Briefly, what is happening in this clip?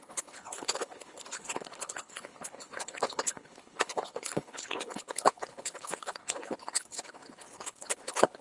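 Close-miked ASMR eating by hand: wet chewing and smacking of rice and chicken curry, with fingers squishing rice into the gravy.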